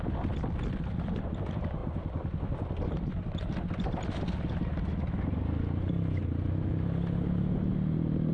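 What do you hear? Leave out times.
Small motorcycle engine running under load.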